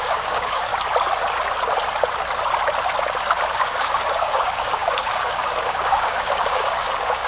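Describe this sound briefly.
Shallow stream running over its bed, a steady trickling flow of water that starts a moment in.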